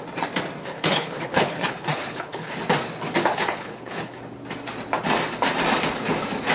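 Spoon stirring ground-turkey tomato sauce in a stainless steel stockpot, with irregular knocks and scrapes against the pot.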